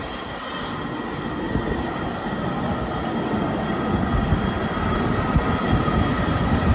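Pempek frying in oil in a small pot on a portable gas camping stove: a steady sizzle and rumble that slowly grows louder, with a few small pops.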